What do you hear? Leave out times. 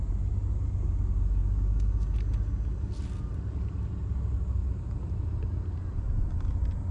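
Wind buffeting the microphone.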